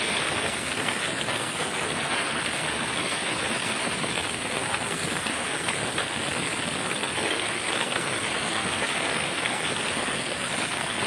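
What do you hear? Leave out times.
Electric angle grinder driving an 11.5-inch chainsaw adapter at full speed, its chain cutting steadily through a wooden post. There is a constant high motor whine over the rasp of the chain in the wood.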